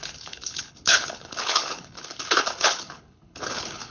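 Foil wrapper of a Pokémon card booster pack crinkling in the hands as it is torn open and the cards are pulled out, in several short rustling bursts with a brief pause near the end.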